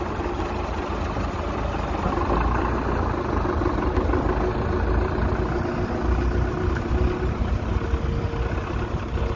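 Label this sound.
tractor engine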